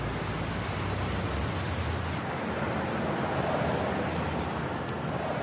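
Steady rushing noise with a low rumble underneath.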